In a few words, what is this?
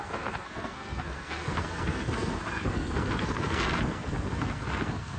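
bus horn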